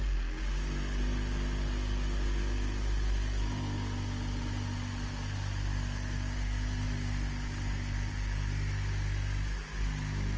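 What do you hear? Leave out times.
Corded jigsaw cutting quarter-inch plywood, its motor and blade running steadily with a couple of brief dips.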